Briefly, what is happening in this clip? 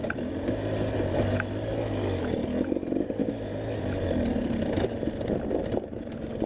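Off-road motorcycle engine running hard on a dirt enduro test.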